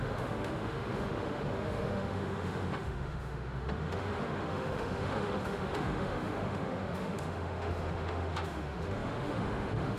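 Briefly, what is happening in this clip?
Diesel engines of a log loader and a grapple skidder working, growing louder as the skidder drives closer, with scattered knocks and clanks.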